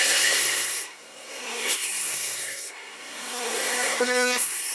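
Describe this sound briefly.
Angle grinder grinding a steel bar clamped in a vise.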